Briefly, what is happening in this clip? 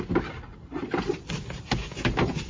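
A run of irregular sharp knocks and clicks.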